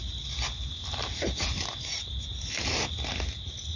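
Termite mushrooms (Termitomyces) being pulled and snapped out of the soil by hand among dry leaf litter: a few short, sharp crunches, the loudest near three seconds in.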